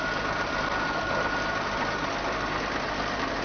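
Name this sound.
loader engine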